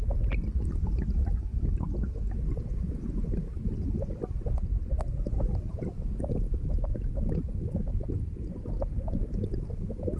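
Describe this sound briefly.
Stream current heard underwater: a steady, mostly low rumble of rushing water with gurgling and many scattered small clicks and ticks.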